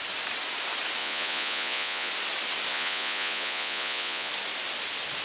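Steady hiss like static or rushing water, even and unbroken, with a few low thumps near the end.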